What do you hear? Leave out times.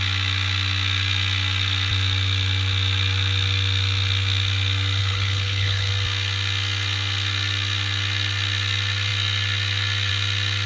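Homemade transistor pulse motor spinning at about 6,000 rpm. The rotor gives a steady, even whir with a strong low hum.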